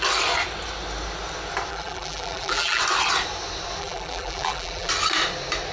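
A spoon stirs thick curd rice in an aluminium pressure cooker pot, mixing the curd through the rice. There are two short spells of wet mixing, then a few sharp clicks of the spoon against the pot, the loudest about five seconds in.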